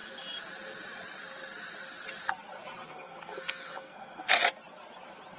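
A camera's power-zoom motor whirs steadily as the lens zooms in, then stops with a click about two and a half seconds in. It whirs again briefly, and a short loud burst of handling noise comes just after the middle.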